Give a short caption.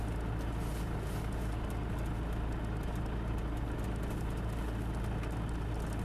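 Light aircraft's piston engine and propeller running at taxi power.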